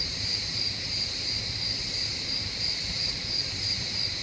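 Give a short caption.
Crickets chirping in a continuous chorus: a steady, high-pitched trill that never lets up.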